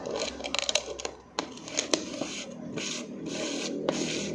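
Clear plastic cookie jar being handled: its plastic lid scraping and rubbing against the jar, with scattered sharp clicks as it is pressed shut.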